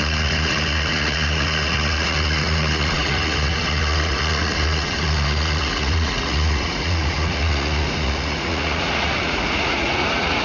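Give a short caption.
An engine idles steadily with a low, even hum.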